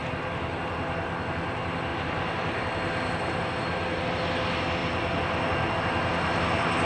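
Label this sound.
freight train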